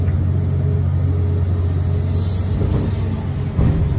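Steady low drone of a Komatsu PC3000 mining excavator heard from inside its cab while it digs. There is a brief hiss about two and a half seconds in and a thump near the end.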